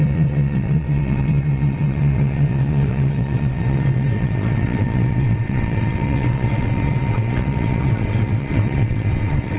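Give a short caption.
Cabin noise inside an MD-88 airliner rolling out on the runway after landing: a steady low rumble and jet whine from its rear-mounted Pratt & Whitney JT8D turbofans, with several tones slowly dropping in pitch as the jet slows.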